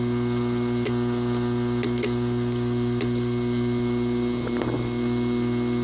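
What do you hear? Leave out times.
Hard drive with a physically damaged disk assembly.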